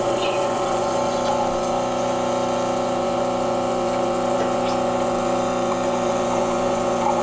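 Home espresso machine's pump running steadily while pulling a shot, with espresso streaming from the portafilter spouts into the cup.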